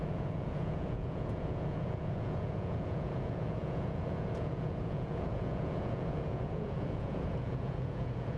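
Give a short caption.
Inside the cabin of a 2018 Mitsubishi Space Star 1.2, its small three-cylinder engine running hard near top speed (about 175 km/h) under steady wind and road noise. Later the engine note settles lower as the car slows to about 150 km/h.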